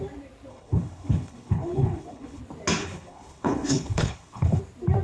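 Hockey stick and stickhandling ball knocking on a wooden floor: an uneven run of quick taps and thumps, about two to three a second, as the ball is worked back and forth with the blade.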